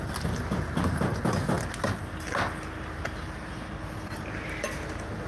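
Bricks being laid in mortar: a run of sharp knocks and clinks of brick and trowel, the loudest a little under two and a half seconds in.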